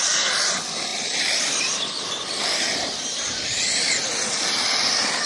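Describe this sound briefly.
Brushless electric RC off-road cars driving on a dirt track, their motors whining up and down in pitch over steady tyre and dirt noise.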